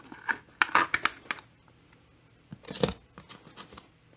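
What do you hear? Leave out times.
Hands fitting and seating the plastic clutch-side cover on a Stihl 025 chainsaw: irregular clusters of sharp clicks and plastic knocks, with short quiet gaps between them.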